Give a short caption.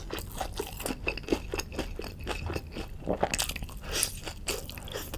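Close-miked crunching and chewing of crispy fried food.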